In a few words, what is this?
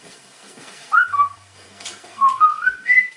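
whistling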